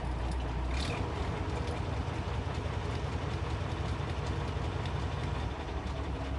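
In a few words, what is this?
truck engine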